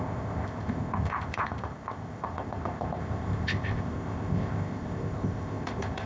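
Scattered light plastic clicks and taps from handling a small food chopper's lid and bowl as the finely chopped onion, green chilli and coriander are uncovered and lifted out, with a quick run of taps near the end, over a low steady hum.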